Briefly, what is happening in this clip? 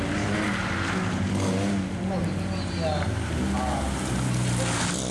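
Rally car engine at high revs, its pitch dropping and climbing with throttle and gear changes.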